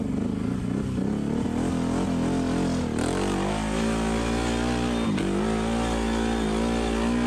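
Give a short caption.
ATV engine chugging at low revs.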